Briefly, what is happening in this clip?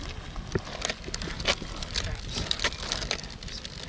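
Homemade 2x4 wooden skateboard on coarse asphalt.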